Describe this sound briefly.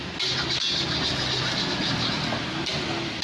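Metal spatulas clanking and scraping against steel woks as fried rice and noodles are stir-fried.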